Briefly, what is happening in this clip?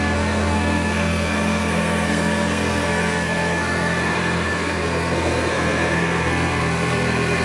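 1960 Hoover Convertible Model 31 upright vacuum cleaner running steadily while vacuuming: an even motor hum with a rush of air and a faint high whine over it.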